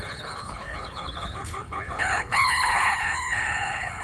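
Caged chickens clucking with short repeated calls, then a loud, drawn-out rooster crow about halfway through that lasts about a second.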